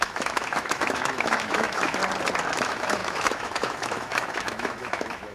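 An audience applauding, a dense patter of many hands clapping that fades away near the end.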